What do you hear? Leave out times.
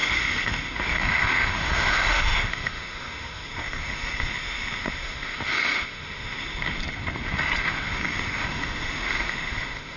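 Skis hissing and scraping over packed snow, swelling and fading in long waves.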